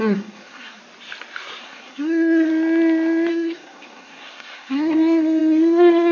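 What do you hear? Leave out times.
A woman humming two long closed-mouth "mmm"s of enjoyment while chewing a mouthful of hamburger.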